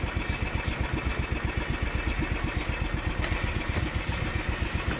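Small engine of an outrigger boat running steadily, a rapid, even chugging, with wind and water noise over it.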